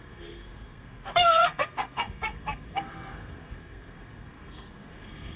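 Domestic fowl calling: one loud squawk, then a quick run of about five shorter, fainter clucks.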